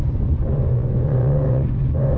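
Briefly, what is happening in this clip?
Performance car's engine and exhaust under hard acceleration: the revs climb in rising sweeps and drop back sharply several times, at gear changes or lifts.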